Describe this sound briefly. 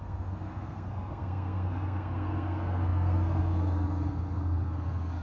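Motor of an expandable hunting blind's telescoping lift tower running steadily with a low hum as the tower retracts and lowers the blind box.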